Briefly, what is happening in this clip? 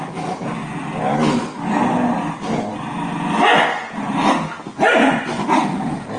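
A corgi and a German shepherd puppy playing tug of war with a rope toy.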